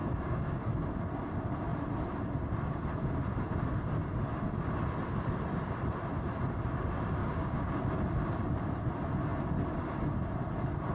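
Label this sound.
motorcycle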